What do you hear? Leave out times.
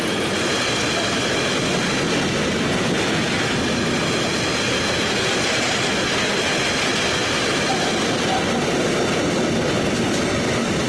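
Freight train of tank wagons rolling past close by: a steady loud rumble and clatter of wheels on the rails, with a thin high squeal from the wheels.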